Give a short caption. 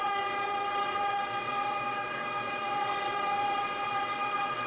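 Electric No. 12 meat grinder running steadily with an even motor whine as partially frozen pork and fat are fed through a fine 4.5 mm plate.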